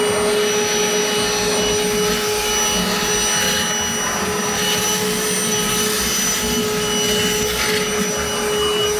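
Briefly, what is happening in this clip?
Milwaukee wet/dry vacuum switching on and running with a steady whine and rushing air, sucking the leftover water out of a toilet tank.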